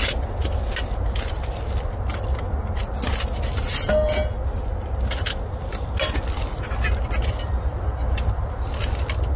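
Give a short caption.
Firebox folding camp stove being unfolded and assembled: its hinged metal panels click and scrape as they are swung open and slotted together, in a string of sharp, irregularly spaced clicks.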